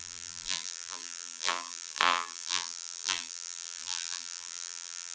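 Kitchen knife chopping cabbage on a cutting board: about ten short, crisp strokes at an uneven pace, roughly one every half second.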